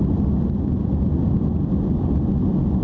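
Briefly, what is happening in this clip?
Steady cabin roar of an Airbus A310-325 airliner climbing after take-off: engine and airflow noise heard from a window seat over the wing, low and even, with no change in level.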